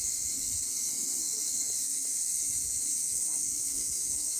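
Steady, high-pitched chorus of cicadas buzzing without a break.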